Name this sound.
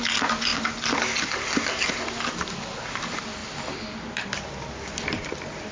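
dog chewing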